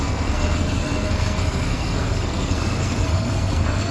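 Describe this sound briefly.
A moving bus's engine and road noise run steadily, heard from on board.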